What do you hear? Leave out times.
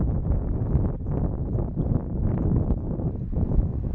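Wind buffeting the microphone of a camera riding on a bicycle, with a continual run of irregular knocks and rattles as the bike goes over the road surface.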